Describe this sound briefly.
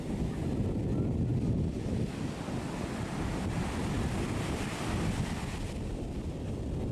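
Ocean surf breaking and washing up the beach.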